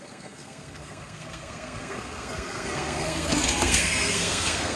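A van driving past on the street, its engine and tyre noise growing louder to a peak about three and a half seconds in, then easing.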